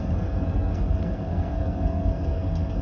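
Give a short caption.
Fire in a closed wood stove burning a pair of socks.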